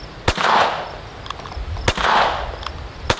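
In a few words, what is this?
pistol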